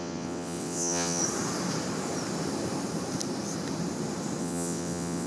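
Car-carrying train running on the rails, heard from its open flat wagon: a steady rumble of wheels on track, with a brief high squeal about half a second in.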